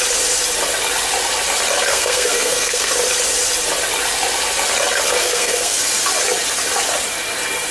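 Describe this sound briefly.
Handheld bidet sprayer spraying water in a steady hiss, with small swells in level.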